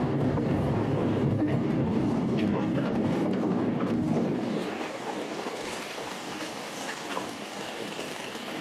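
Train running along the track: a loud, low-pitched running noise that drops to a lighter level about halfway through, then cuts off suddenly near the end.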